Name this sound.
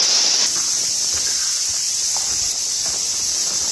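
ambience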